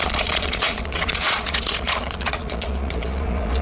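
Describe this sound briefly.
Foil Pokémon trading-card booster pack wrapper crinkling as it is handled and torn open by hand.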